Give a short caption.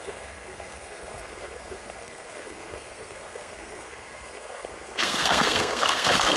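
Shallow creek flowing faintly and steadily.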